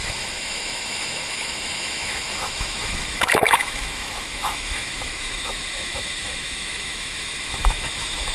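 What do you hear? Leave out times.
Steady rushing hiss of a small waterfall and the stream below it, with a few short knocks and splashes.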